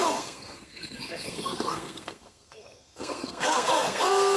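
Electric RC car motors whining: the pitch rises and falls at the start, there is a quieter stretch in the middle, and from about four seconds in a steady whine that slowly fades.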